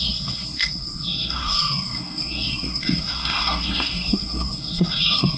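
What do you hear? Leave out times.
A steady high-pitched insect chorus.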